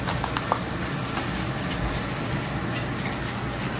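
Steady sizzle of food frying in a pan, with a few light clicks about half a second in.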